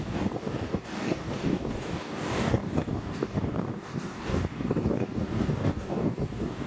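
Steady rumble and clatter of a long iron-ore train's loaded hopper wagons rolling past close alongside on the next track, wheels knocking over the rails.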